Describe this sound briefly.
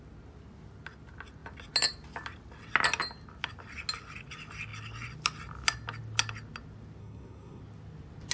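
A metal spoon clinking and scraping against porcelain bowls while stirring a thin cornstarch slurry. Scattered single clinks, a few louder ones ringing briefly, give way to runs of quick rapid clinks from stirring.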